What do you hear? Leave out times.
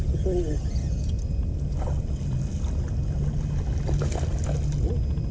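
A loud, steady low rumble with a low hum that swells and fades a few times, under faint talk.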